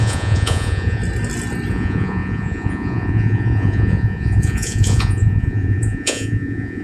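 Pot of chicken tinola broth bubbling as it simmers on the stove, over a steady low hum, with a few light clicks.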